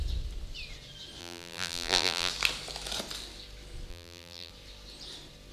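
Hands turning raw chicken breasts on a metal baking tray and sprinkling seasoning over them: a low thump just after the start, then a burst of quick rustling clicks about one and a half to two and a half seconds in. Faint bird chirps in the background.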